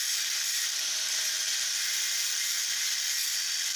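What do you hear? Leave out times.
Angle grinder grinding on a steel pipe weld.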